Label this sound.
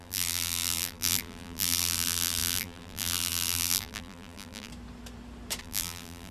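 airbrush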